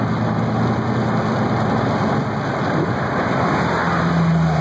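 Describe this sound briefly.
Car cabin noise while driving on a wet highway: a steady hiss of tyres and road with the low hum of the engine, whose note shifts in pitch a couple of times.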